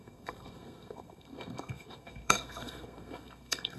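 A person chewing a mouthful of soft cooked onion, with faint mouth sounds and two sharp clicks, one about halfway through and one near the end.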